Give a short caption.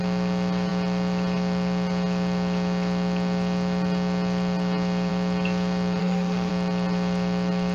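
Steady electrical mains hum with many overtones.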